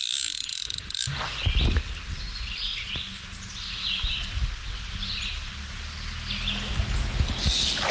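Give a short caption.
Outdoor ambience at a slow stream in light rain: running water with bird calls.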